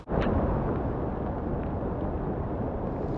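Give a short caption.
Steady rushing noise of a river's flowing current, with wind buffeting the microphone.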